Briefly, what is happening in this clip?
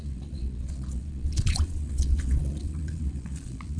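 Small clicks, rustles and wet squishes from a young monkey clambering in a waterside shrub and stepping in shallow water and mud, over a steady low rumble.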